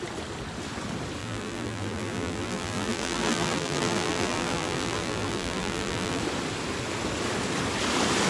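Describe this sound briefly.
Surf washing onto a pebble shore.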